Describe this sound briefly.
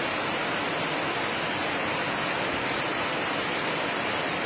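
Heavy rain pouring down on the road and parked cars.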